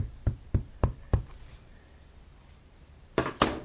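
Ink pad tapped repeatedly onto the rubber face of a large wood-mounted stamp to ink it: about six quick knocks, roughly four a second, then two sharper knocks close together near the end.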